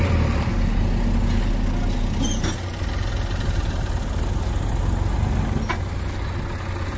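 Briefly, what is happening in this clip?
Diesel engines of a JCB backhoe loader and a Massey Ferguson tractor pulling a loaded soil trolley, running steadily.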